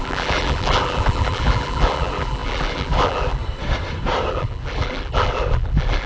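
A runner's rhythmic footsteps, a short swish or crunch about twice a second, over a steady low rumble of wind on the head-mounted camera's microphone.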